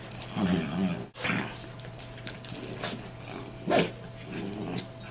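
Bichon Frise dogs growling in several short bursts while play fighting over a toy, a contest for control of it as much as play.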